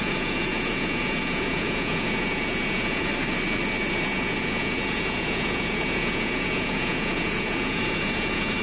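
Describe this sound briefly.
Steady drone of an airliner in flight, heard from inside the passenger cabin: engine noise and airflow as a constant rush, with a few faint steady whining tones above it.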